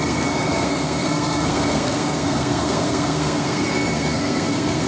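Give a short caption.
Yakovlev Yak-42D's rear-mounted Lotarev D-36 turbofans heard from inside the cabin during the climb: a steady rumble with a whine on top.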